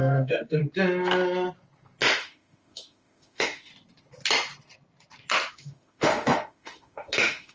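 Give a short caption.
Hands handling a metal hockey card tin and its cards: a scattered string of sharp clicks, taps and rustles as the tin is opened and the cards are taken out and set down on glass.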